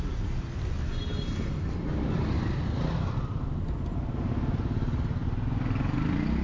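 Road traffic close around a bicycle: car and motorcycle engines running in a low rumble, with an engine note rising and falling as vehicles pull away, once a couple of seconds in and again near the end.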